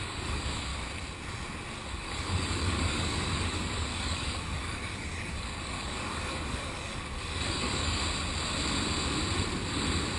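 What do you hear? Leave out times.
Wind buffeting the action camera's microphone with a steady low rumble, over the rush and hiss of water as a kiteboard skims across the surface.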